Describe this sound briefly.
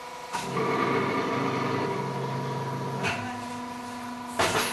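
Bottom-press fly ash brick machine running.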